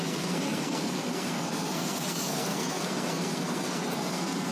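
Steady low drone of a ship's engine, heard on deck over an even hiss of wind and water.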